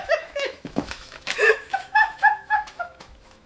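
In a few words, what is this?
laughter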